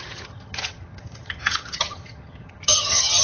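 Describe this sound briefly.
A plastic-gloved hand rubbing butter into flour and sugar for a crumble, a soft rustle.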